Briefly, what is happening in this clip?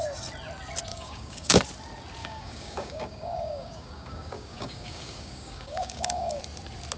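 A dove cooing in short, repeated low phrases.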